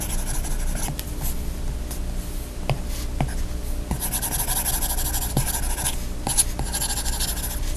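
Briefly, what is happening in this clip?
Apple Pencil's bare tip scratching and tapping on an iPad Pro screen covered with a paper-texture film, as brush strokes are laid down.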